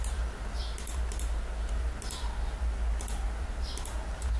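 Computer mouse buttons clicking, about five times, roughly once a second, each click a quick press-and-release pair, over a faint steady low hum.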